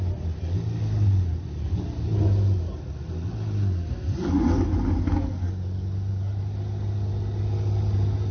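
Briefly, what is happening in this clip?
Parked Ferrari engines idling in a steady low drone.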